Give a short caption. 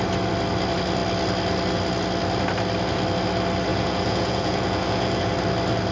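Case IH 2188 combine harvester's six-cylinder diesel engine running steadily.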